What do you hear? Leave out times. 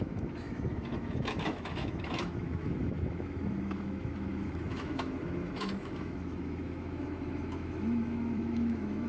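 Mini excavator's diesel engine running under load, its note shifting as the hydraulics work, with sharp knocks and cracks as the bucket tears out an old coffee tree stump and its roots.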